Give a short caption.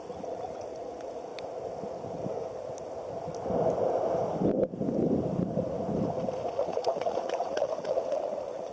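Seawater lapping and sloshing against a camera held at the water's surface, with small splashes and scattered droplet ticks.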